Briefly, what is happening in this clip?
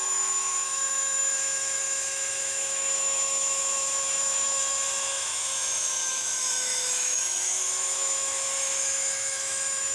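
EXI 450 SE electric RC helicopter (a T-Rex 450 clone) running.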